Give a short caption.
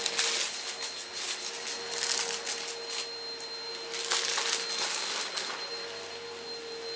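Shark upright vacuum running steadily with a motor hum and a high whine, its brushroll sucking up shredded cardboard pieces from carpet.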